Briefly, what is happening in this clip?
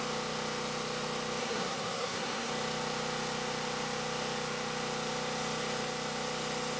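Champion 4000-watt portable generator (model 46514) with its small single-cylinder gasoline engine running steadily, under load from a 1000-watt electric heater. The engine hum echoes in a warehouse.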